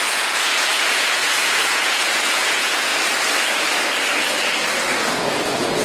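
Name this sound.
applause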